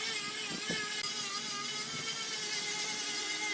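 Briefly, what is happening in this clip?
Handheld angle grinder with a sanding disc sanding a solid wooden tabletop.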